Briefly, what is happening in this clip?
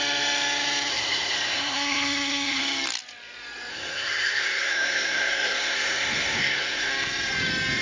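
Nitro-engined radio-controlled helicopter on 600 mm flybarless rotor blades flying aerobatics: the high-revving engine and rotor whine rise and fall in pitch with the manoeuvres.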